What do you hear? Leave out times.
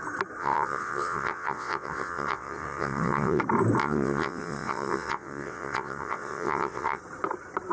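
Underwater sound of scuba divers' exhaled bubbles, rumbling and gurgling in irregular bursts, with many sharp clicks and crackles scattered throughout.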